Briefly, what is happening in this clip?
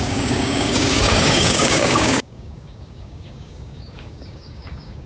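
Mountain bike tyres crunching over a dirt trail strewn with dry leaves and twigs, growing louder as the bike nears.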